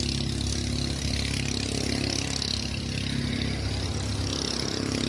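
An engine running steadily nearby, with a steady high-pitched hiss above it.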